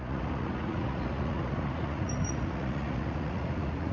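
Steady street traffic noise, an even rumble and hiss with no distinct events.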